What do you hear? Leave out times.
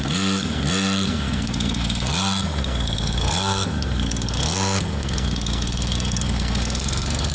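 Small 49cc two-stroke engine of a mini dirt bike idling, its throttle blipped in a quick series of about eight short revs.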